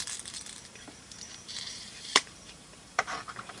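Light handling of a plastic lipstick tube: faint rustling, one sharp click a little past halfway, then a few quieter clicks.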